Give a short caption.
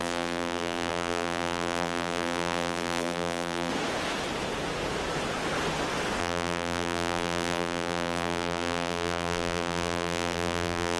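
Steady rush of surf breaking in the inlet, with wind on the microphone.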